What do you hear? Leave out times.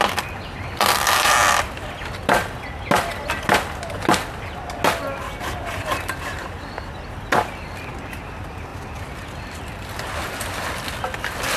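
Curved billhook chopping at tree branches.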